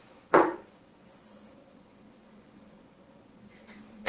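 A Harrows Elite 23 g tungsten steel-tip dart thrown and striking a bristle dartboard once, a sharp thud about half a second in, just after a faint swish of the throw.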